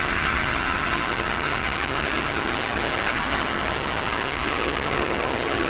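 Heavy earthmoving machinery engine running steadily, a loud even noise with a low hum underneath.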